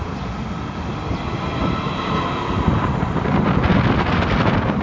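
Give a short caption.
Siemens Desiro electric multiple unit (OSE class 460) moving off from a station platform: a steady high whine with overtones over a low rumble.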